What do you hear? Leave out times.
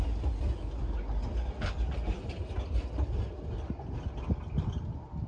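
A Sheffield Supertram tram draws near and passes close by.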